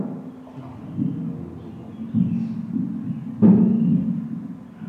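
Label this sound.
microphone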